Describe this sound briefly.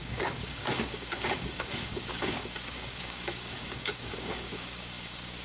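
Baby Lock BL9 mechanical sewing machine worked slowly by hand-turning its hand wheel through the thick side seam of a jeans hem. Irregular soft clicks and ticks come as the needle is stepped a stitch at a time and the presser foot is raised and lowered, with four sharper clicks spread through.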